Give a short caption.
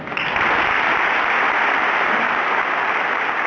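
The last handbell chord dies away.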